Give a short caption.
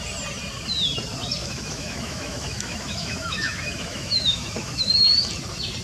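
Small birds chirping now and then: about half a dozen short, high calls that mostly slide downward in pitch, over a steady low background rumble.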